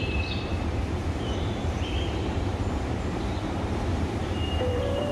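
Train crossing a steel truss railway bridge overhead: a loud, steady heavy rumble with a few brief high squeals.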